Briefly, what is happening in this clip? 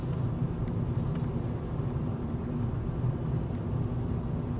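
Car engine and tyre noise heard from inside the cabin while driving in traffic: a steady low rumble with a faint engine hum.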